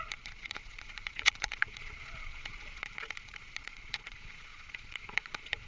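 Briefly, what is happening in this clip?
Mountain bike ridden over a wet dirt forest trail: a steady low rumble from the bumps and airflow on the mounted camera.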